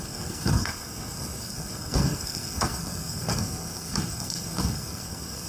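Fire burning in a snowmobile's engine bay, with irregular sharp crackles and pops, about ten of them, unevenly spaced over a faint steady hiss.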